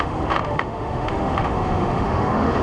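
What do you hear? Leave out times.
Bicycle riding over city street and concrete sidewalk, heard from a camera mounted on the bike: a steady rush of wind and tyre noise with frequent small clicks and rattles from the bike over bumps and slab joints. Street traffic runs underneath.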